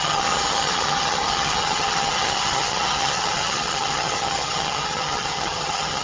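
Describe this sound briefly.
Electric sewing machine running steadily at constant speed, its needle stitching freehand machine embroidery, with an even whine.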